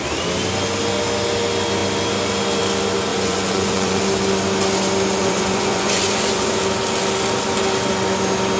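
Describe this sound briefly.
Hoover WindTunnel T-Series Purely Clean upright vacuum switched on.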